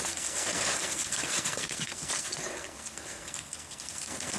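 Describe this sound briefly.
Domestic geese flapping their wings and scuffling on wet ground, a dense run of irregular flaps and scrapes.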